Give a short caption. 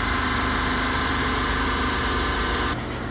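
Performax SuperMax 37x2 dual-drum sander running with a steady motor hum and sanding hiss as a wood slab feeds through.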